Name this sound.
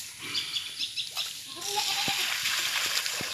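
animal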